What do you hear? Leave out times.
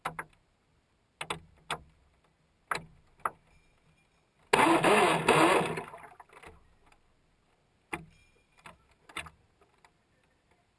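RC speed boat's motor whining at full throttle, heard from on board with water rushing along the hull.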